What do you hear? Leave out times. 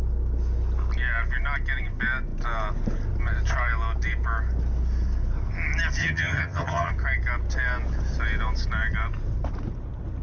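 Steady low rumble of the sportfishing boat's engine running.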